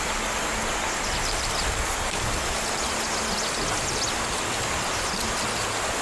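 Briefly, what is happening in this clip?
Countryside outdoor ambience: a steady rushing noise with low rumble, with scattered faint high chirps and a thin high drone of insects or birds.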